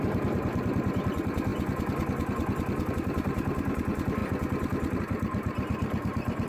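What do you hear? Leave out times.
Wheel Horse Raider 10 garden tractor engine running steadily as the tractor is driven across grass, with a fast, even firing beat.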